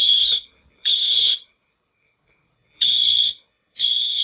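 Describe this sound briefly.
Fire alarm notification appliances sounding the temporal-three evacuation code after a manual pull station is pulled: three short, high-pitched blasts.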